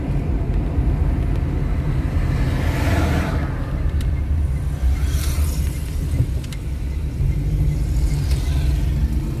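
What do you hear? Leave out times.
Moving car heard from inside the cabin: a steady low rumble of engine and road noise, with a few brief swells of louder noise from passing traffic.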